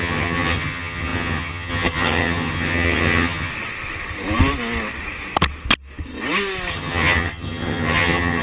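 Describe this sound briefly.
2005 Yamaha YZ125's single-cylinder two-stroke engine revving up and down as the rider works the throttle.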